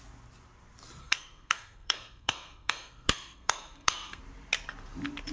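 Hammer striking a hardened latex-modified mortar patch on a concrete floor, about nine sharp blows at roughly two and a half a second, starting after a second and a half and stopping near the end. The blows are knocking the patch loose to test how well it has bonded to the latex-primed floor.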